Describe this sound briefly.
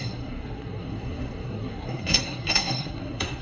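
Sharp metallic clinks and clicks from a long ratchet wrench being worked on a nut of a Volvo Penta DPS D1 outdrive input-shaft assembly held in a bench vise. A few scattered ringing clinks come over a low steady hum.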